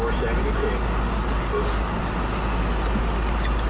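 Steady low rumble of a car idling, heard from inside the cabin, with faint speech in places.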